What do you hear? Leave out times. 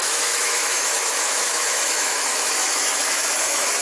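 A 24 hp diesel engine on a homemade vehicle running with a rapid, steady clatter.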